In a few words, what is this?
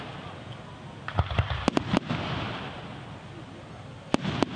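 fireworks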